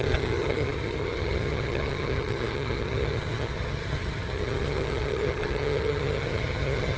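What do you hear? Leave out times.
Electric rental go-kart running at speed: a motor whine that rises and falls in pitch several times, over a steady rumble from the chassis and tyres on the concrete floor.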